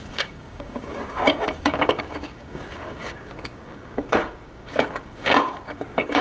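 Hard plastic parts of a Bissell compact upright vacuum knocking, clicking and rubbing as a black plastic part is fitted into the base by hand, with three sharp snaps in the last two seconds.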